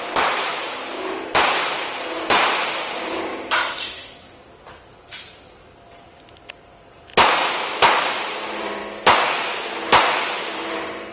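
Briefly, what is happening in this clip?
Pistol shots echoing in an indoor range.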